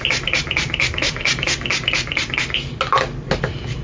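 Maybelline Master Fix setting spray misted onto the face from its pump bottle: a rapid run of about twenty short spritzes, several a second, stopping a little after three seconds in.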